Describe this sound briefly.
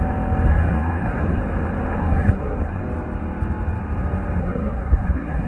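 Polaris ATV engine running steadily as the quad is ridden over rough dirt, with a heavy low rumble.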